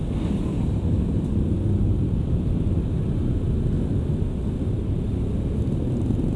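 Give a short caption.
Wind rumbling steadily over the microphone of a camera on a moving motor scooter, with the ride's road and engine noise underneath.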